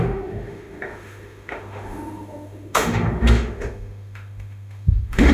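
A door being handled in a small tiled bathroom: a few knocks and bumps with a faint creak between them, the loudest thump coming near the end.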